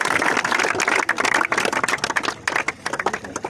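Crowd applauding: many hands clapping densely, thinning to a few scattered claps and dying away in the last second.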